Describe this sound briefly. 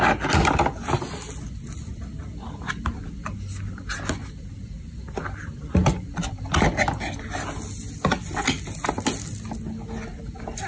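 Cardboard box and clear plastic packaging being handled and opened: scattered taps, clicks and scrapes.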